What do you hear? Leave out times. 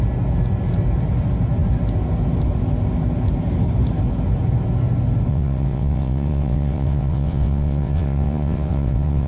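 Cabin noise of a McDonnell Douglas MD-88 at takeoff: the steady roar and rumble of its rear-mounted Pratt & Whitney JT8D turbofans at takeoff power as the jet leaves the runway and climbs.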